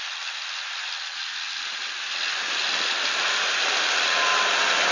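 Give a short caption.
Case IH 9370 Steiger tractor's diesel engine running steadily under load while pulling a disk ripper through corn stalks.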